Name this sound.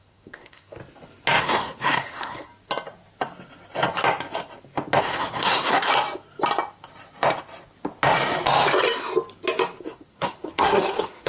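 can opener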